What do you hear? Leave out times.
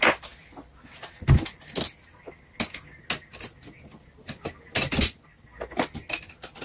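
Scattered metallic clicks, clinks and knocks of a steel paintless-dent-repair bridge being reconfigured by hand: its wing nut and nut are undone and its handle refitted in the lever position.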